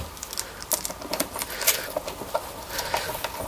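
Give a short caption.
Cordless drill driving screws through washers into a wooden block, fixing abrasive discs cut from a grinder cutting disc, with rapid clicking in two spells.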